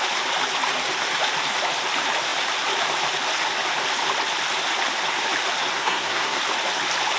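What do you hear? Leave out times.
A forest stream running, an even, continuous rush of flowing water.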